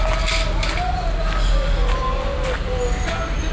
cologne, stadtgarten, biergarten - koeln, stadtgarten, biergarten, public viewing
stadtgarten biergarten, nachmittags - public viewing zur em 2008
projekt klang raum garten - soundmap stadtgarten